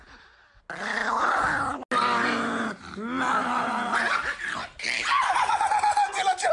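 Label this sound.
dog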